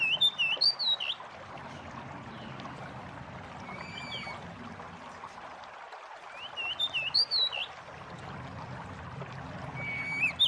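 Pied bushchat (jidengan, decu) singing four short whistled phrases a few seconds apart, each rising and falling, over a steady background of running water.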